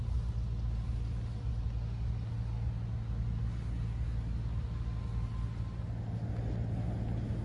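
Road traffic: a steady low rumble of passing vehicles, swelling slightly near the end.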